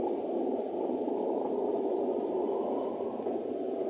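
Freight train wagons rolling along the rails in a steady, even rumble, with no horn or engine note standing out.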